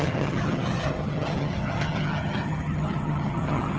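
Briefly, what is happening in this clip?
Eurofighter Typhoon's twin EJ200 turbofan jet engines roaring steadily during a display flight.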